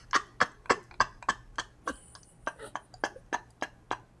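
A man laughing hard but nearly silently: short breathy puffs of air, about three a second, in a steady rhythm.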